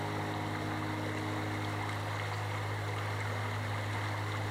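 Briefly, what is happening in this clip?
Shallow river running over a rocky riffle: a steady rush of water. A low steady tone sounds beneath it.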